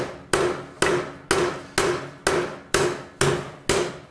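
Ball-peen hammer striking a flat steel bar clamped in a bench vise, about two blows a second, each blow followed by a short metallic ring. This is the cold bend of the bar into a right angle being finished by hammering.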